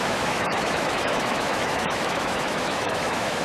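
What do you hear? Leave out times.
Mountain creek rushing over rocks and around fallen logs.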